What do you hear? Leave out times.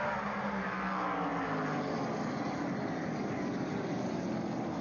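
A pack of SRX V8 race cars at full throttle passing close by, many engine notes overlapping, their pitch sweeping up as they approach and falling away as they go past.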